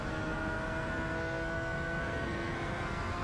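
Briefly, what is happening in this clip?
2009 Honda CBR600RR's inline-four engine under way at high revs.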